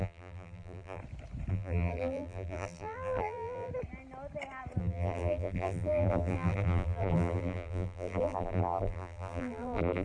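Young children's high voices chattering without clear words, with footsteps and light knocks from walking, the steps coming more often in the second half.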